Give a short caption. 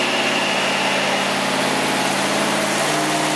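Studebaker 289 V8 running on an engine dyno, with a steady high whine over the engine through most of the stretch.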